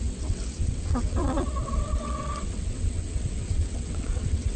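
A hen's drawn-out call about a second in: a short note that bends in pitch, then a steady held tone lasting under a second.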